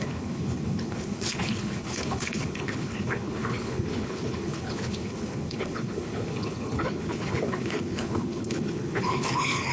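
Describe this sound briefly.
Chickens clucking in the background.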